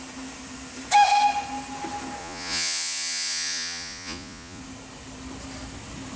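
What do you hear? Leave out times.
Wee Georgie Wood, a small narrow-gauge steam locomotive, sounds a short whistle blast and lets off a burst of steam hiss.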